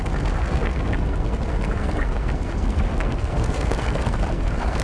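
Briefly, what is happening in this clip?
Steady, loud rushing water-like noise with no clear rhythm, the masking sound of a subliminal track that has spoken affirmations layered beneath it.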